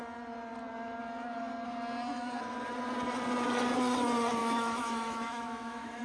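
Gasoline-engined RC power boat running at speed on the water, a steady high engine note that swells as the boat comes closest about three and a half seconds in, then eases off.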